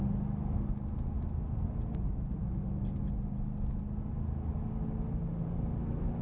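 Ford Mustang GT's 4.6-litre V8 pulling at a steady engine note under way, heard from inside the cabin.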